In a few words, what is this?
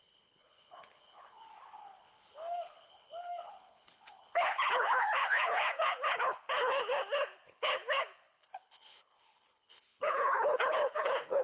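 dog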